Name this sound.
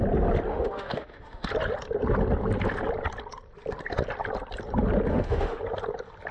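water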